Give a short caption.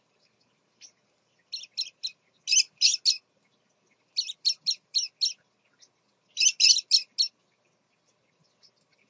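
Scarlet-chested parakeets chirping.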